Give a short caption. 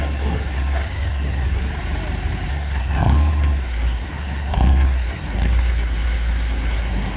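Propane-fuelled Toyota forklift engine running steadily while lifting a lathe on its steel stand off a pickup's bed, with a few sharp clunks spread through it.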